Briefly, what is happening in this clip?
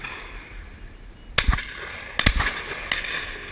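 Shotguns firing on a pheasant shoot: about seven sharp shots at irregular intervals.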